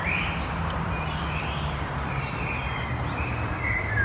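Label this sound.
songbird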